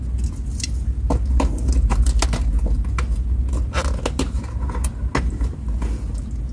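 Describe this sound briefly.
A short tearing rustle as a drinking straw's wrapper comes off.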